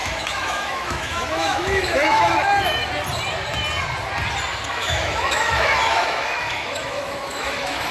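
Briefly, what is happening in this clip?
Basketball bouncing on a hardwood gym floor as it is dribbled up the court.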